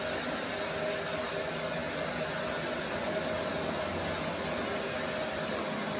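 A machine running steadily, an even noise with a constant hum, without change.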